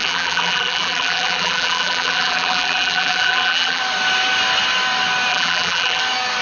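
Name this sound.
handheld vacuum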